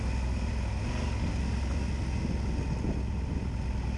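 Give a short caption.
Yamaha Super Ténéré adventure motorcycle's 1,200 cc parallel-twin engine running steadily as the bike rides a dirt two-track, with a heavy low rumble and only small shifts in pitch.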